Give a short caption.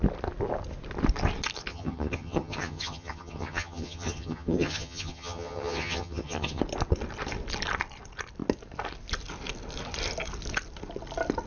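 Close-miked eating of saucy stir-fried spicy instant noodles: wet chewing, lip smacks and slurps in a steady stream of short, moist mouth sounds.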